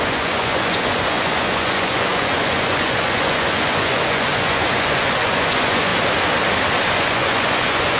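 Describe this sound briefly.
Steady rain together with the rush of a flood-swollen creek: an even, constant hiss with a few faint ticks.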